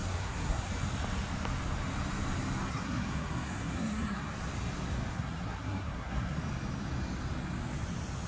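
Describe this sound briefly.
WLtoys V911 four-channel fixed-pitch micro RC helicopter in flight: its small electric motors and rotors give a steady high-pitched whine that shifts slightly in pitch as the throttle changes, over a low, uneven rumble of wind on the microphone.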